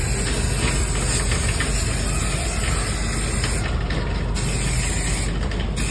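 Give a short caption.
Aerosol can of rodent-repellent spray hissing steadily as it is sprayed over a car's engine bay.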